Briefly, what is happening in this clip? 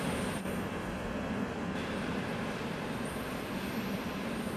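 A DB double-deck regional train hauled by a class 112 electric locomotive pulls out of the station. Its wheels rumble steadily on the rails, under a low steady hum.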